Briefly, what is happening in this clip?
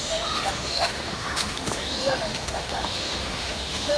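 Songbirds chirping and calling over and over in the trees.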